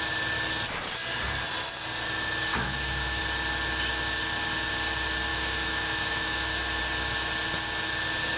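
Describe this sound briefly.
A handheld electric power tool runs steadily with a constant high motor whine.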